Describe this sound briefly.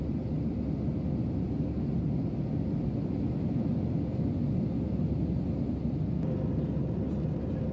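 Steady cabin noise inside a jet airliner in flight: a low rumble of the engines and airflow, heard from a window seat beside the wing.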